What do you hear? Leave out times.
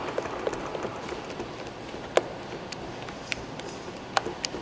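Kitchen utensils and bowls clinking and knocking at an irregular pace, with a short ring after the louder strikes, over a steady background hiss.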